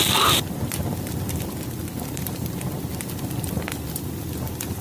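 Food sizzling in a frying pan cuts off abruptly about half a second in, leaving a low background hum with faint scattered crackles and ticks.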